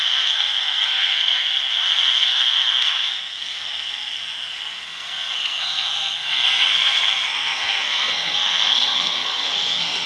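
OO gauge model train, a diesel locomotive hauling a rake of coaches, running along the track: a steady hissing rumble with no bass, dipping for a second or so midway and swelling again towards the end.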